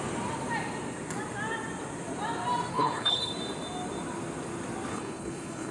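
Footballers' distant shouts and calls during play, faint and scattered over a steady open-air background noise, with a short faint high tone a little past halfway.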